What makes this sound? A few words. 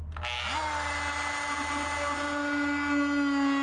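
rotary tool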